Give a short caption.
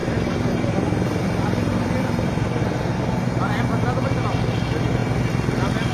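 A steady engine-like drone runs throughout, with faint voices talking in the background.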